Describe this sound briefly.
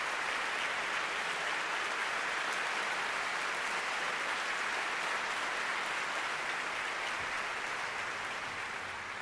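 Hall audience applauding steadily.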